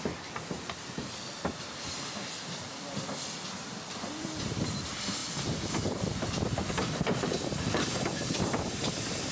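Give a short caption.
GWR 2251 class 0-6-0 steam locomotive No. 3205 hauling a train of coaches, approaching and passing, with steam hissing and a run of clicks and knocks from the train.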